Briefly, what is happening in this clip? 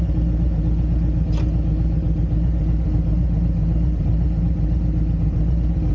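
Harley-Davidson Road Glide Special's Milwaukee-Eight 114 V-twin running at low road speed.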